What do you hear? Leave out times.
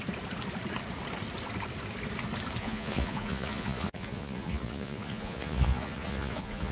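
Burgers frying in butter in a pan over a wood fire: a steady sizzle with the fire crackling beneath, and a few low bumps.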